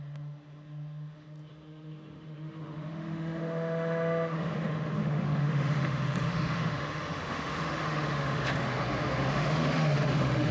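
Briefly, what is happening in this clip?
A car engine running at a steady, unchanging pitch, growing steadily louder as the car drives up and approaches.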